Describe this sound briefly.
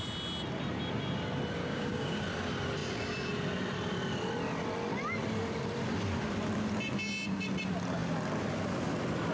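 A procession of motorcycles passing at low speed, their engines running and rising and falling in pitch as riders throttle. Short horn toots sound several times through the procession.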